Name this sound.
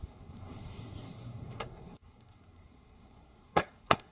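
whisk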